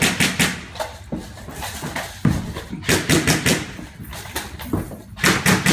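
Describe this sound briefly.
Airsoft gun firing quick strings of shots, about five strings of four to six shots each, with short pauses between.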